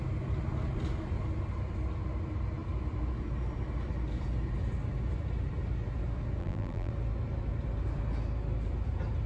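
Volvo B7TL double-decker bus with a Volvo D7C 7.3-litre engine and ZF Ecomat gearbox under way, heard from inside the passenger saloon: a steady low engine drone mixed with road and body noise.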